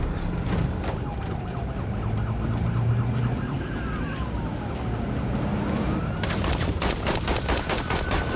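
Humvee engine and road rumble with police sirens wailing behind. About six and a half seconds in, a rapid burst of rifle fire, roughly seven shots a second for about two seconds.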